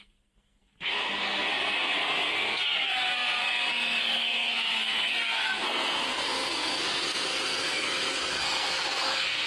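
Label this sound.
electric planer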